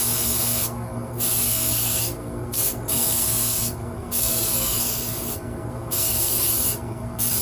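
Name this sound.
spray paint can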